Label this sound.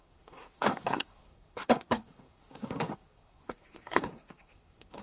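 camping gear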